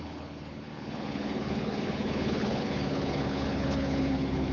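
IFA W50 truck's four-cylinder diesel engine running under load as the truck drives off-road through mud. The engine gets louder about a second in and then holds steady.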